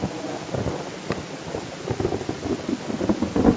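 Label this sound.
thunder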